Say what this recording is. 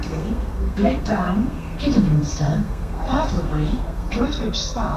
Soundscapes > Urban
A recording of a train station.
ambience, Announcement, filed, outdoors, PA, recording, tannoy, train